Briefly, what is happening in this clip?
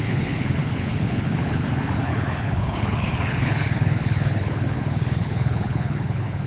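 Road traffic going by on a nearby road.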